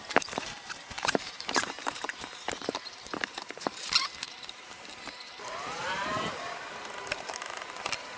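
Scattered light clicks and taps from handling a solar panel's aluminium frame and brackets and a hand tool on an RV roof. About five and a half seconds in, a faint tone rises and falls for about a second.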